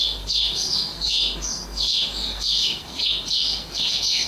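A bird chirping over and over, faint, with short high notes about two to three a second, some sliding down in pitch.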